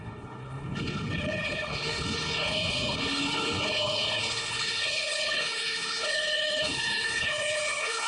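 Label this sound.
ambulance siren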